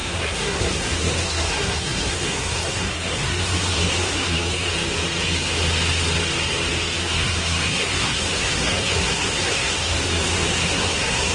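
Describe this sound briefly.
Riding lawn mower engine running steadily in the distance, a low hum with a steady high-pitched hiss above it.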